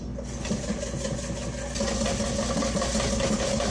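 Wire whisk beating egg yolks and lemon juice in a stainless steel bowl set over a pot of hot water, the first stage of a hollandaise sauce. The wires scrape and clink fast and evenly against the metal, and the whisking grows louder about two seconds in.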